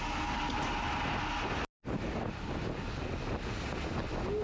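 Strong wind buffeting the microphone, over the steady running noise of a fishing boat and waves in stormy weather. The sound drops out for a split second about two seconds in.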